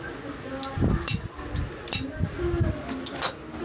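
Hand-held metal clutch holding tool and toothed clutch plate being handled on a concrete floor: a few sharp metal clicks and clinks with dull knocks in between.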